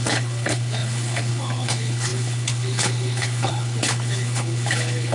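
Oracle cards being shuffled by hand: a string of short, light clicks and snaps at irregular spacing, over a steady low electrical hum.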